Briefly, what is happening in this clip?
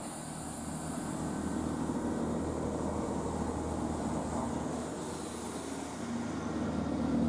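Great Western Railway Class 165 diesel multiple unit pulling out of a station.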